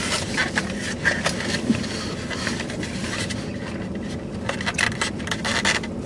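Plastic forks scraping and tapping in takeout food containers, with irregular clicks and scratches, over a steady low hum inside the car cabin.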